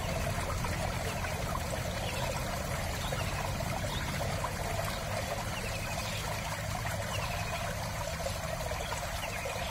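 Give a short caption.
Steady trickle of running water.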